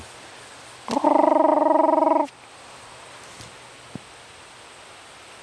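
A single loud, buzzy call held at one steady pitch for about a second and a half, made as a distraction to tempt a young bird dog holding on 'whoa'.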